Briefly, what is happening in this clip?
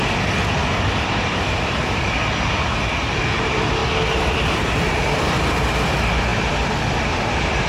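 A Boeing 787-9's jet engines running at taxi power as it taxis and lines up on the runway, mixed with nearby road traffic.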